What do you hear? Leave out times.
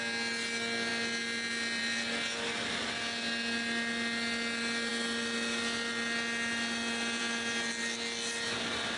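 CNC machining centre spindle driving a Leitz ProfilCut insert cutter through knotty alder to raise a panel: a loud steady whine of several held tones over the hiss of the cut, the tones shifting a few times as the cut goes on.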